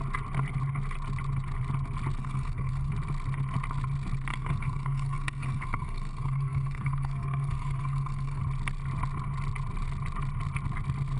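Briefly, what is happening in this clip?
Mountain bike riding down a dirt and gravel trail: steady rushing rumble of wind and tyre noise on a bike-mounted camera's microphone, with frequent small clicks and knocks as the bike rattles over roots and stones.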